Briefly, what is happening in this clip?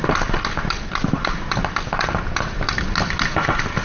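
Paintball markers firing during a match.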